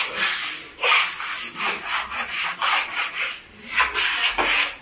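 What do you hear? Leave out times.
Wallpaper being smoothed onto a wall with a hand smoothing tool: quick, repeated scratchy rubbing strokes across the paper.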